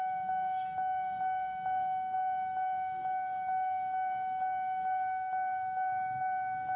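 Railway level-crossing warning bell ringing in rapid, evenly repeated dings of one steady pitch, each dying away before the next: the signal that a train is approaching and the barrier is closing.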